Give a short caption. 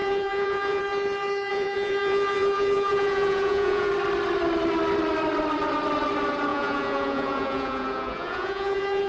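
Air-raid siren wailing.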